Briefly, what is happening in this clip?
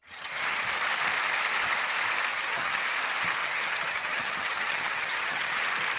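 Large audience applauding steadily in a concert hall.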